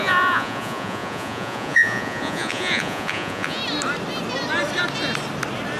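Distant shouting from players and spectators at a rugby match, with a single short, sharp whistle blast about two seconds in, the loudest sound. A few sharp knocks follow over the next second or so.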